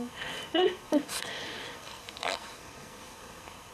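Brief vocal sounds close to the microphone: a hummed note trailing off just after the start, then a few short breathy noises and one last short sound about two and a half seconds in.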